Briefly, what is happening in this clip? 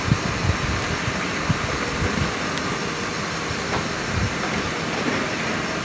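Steady outdoor background noise.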